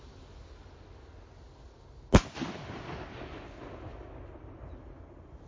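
A Radioactive Rockets consumer firework rocket bursting high overhead: a single sharp, loud bang about two and a half seconds in, followed by a tail that fades away over the next few seconds.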